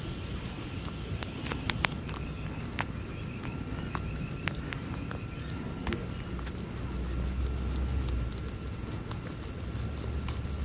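Guinea pigs chewing leaves: a scattered run of small crisp clicks and crunches. A faint steady high tone lies underneath, and a low rumble swells about two-thirds of the way through.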